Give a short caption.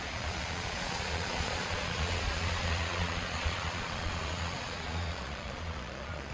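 Wet city street in the rain.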